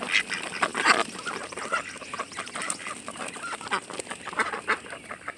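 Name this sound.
duck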